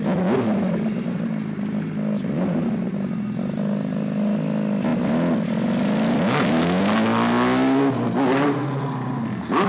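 Suzuki motorcycle engine revving hard and repeatedly, its pitch swinging up and down as the throttle is worked, with a long climbing rev about two-thirds of the way in.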